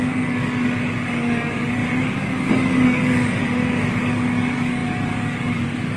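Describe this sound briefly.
Cat 313D2 GC excavator's diesel engine and hydraulics working under load as it digs and loads soil into a dump truck: a steady drone that swells in two long stretches, with a few sharp knocks.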